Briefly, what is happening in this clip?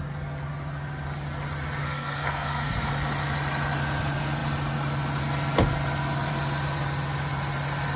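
The 2009 Chevrolet Silverado 1500's engine idling steadily with the hood open.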